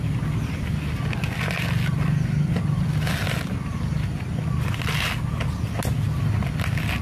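Dry twigs and brush rustling and snapping as branches are handled and broken for a small cooking fire, with a few sharp cracks, over a steady low hum.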